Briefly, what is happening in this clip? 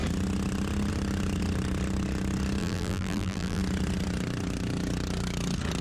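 Racing lawn mower's engine running hard at a fairly steady pitch, heard close up from the mower itself.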